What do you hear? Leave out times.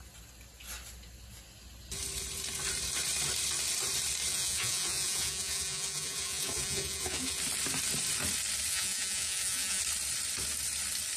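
Food sizzling in hot oil as sausages and vegetables are stir-fried in a frying pan, with a wooden spoon stirring, scraping and tapping the pan.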